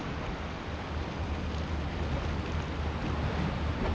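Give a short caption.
Rough tidal water churning and breaking in standing waves, with wind.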